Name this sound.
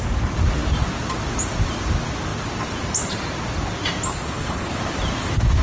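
wind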